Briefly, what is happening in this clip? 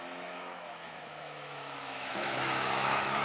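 Rally motorcycle engine approaching and passing close, growing steadily louder. Its pitch falls as it slows into the bend.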